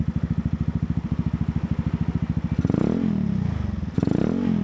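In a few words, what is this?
scooter exhaust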